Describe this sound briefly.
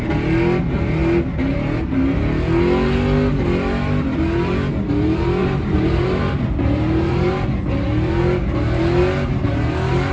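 Pickup truck doing a tyre-smoking burnout: its engine revs hard in repeated surges.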